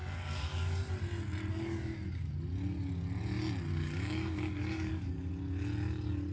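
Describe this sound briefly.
Lifted mud-bog truck engines revving as they drive through a mud pit, the pitch rising and falling again and again over a steady low rumble.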